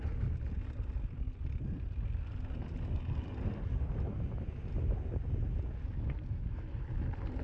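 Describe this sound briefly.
Wind buffeting the camera microphone over the rumble of mountain bike tyres rolling fast along a dirt singletrack trail.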